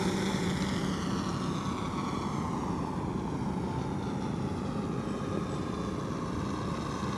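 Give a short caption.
LotusRC T380 quadcopter's motors and propellers buzzing in flight.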